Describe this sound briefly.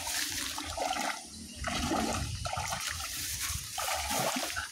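Muddy swamp water sloshing and splashing around a person's legs as he wades knee-deep through it, in uneven strokes.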